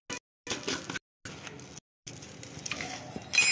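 Plastic handling sounds of a bullet-style blender being assembled: clicks and scrapes in short cut-up snippets, with a louder scraping squeak near the end. The motor is not yet running.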